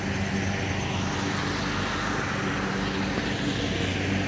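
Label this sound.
lawn mower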